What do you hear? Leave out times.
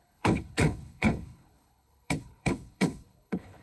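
Hammer blows on wood, the planking of a wooden boat being built.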